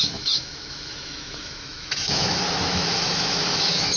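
Faucet handle squeaks briefly as it is turned. About two seconds in, water from a pull-out spray head starts hissing steadily into a utility sink basin.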